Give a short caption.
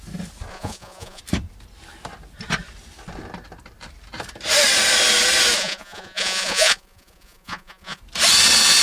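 A run of knocks and taps as the charge controller is handled and held against the wooden panel.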